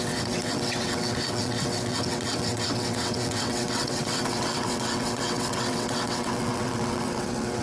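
Hand checkering tool cutting the checkering lines into a walnut rifle stock's pistol grip, with repeated short, faint scraping strokes of the cutter across the wood.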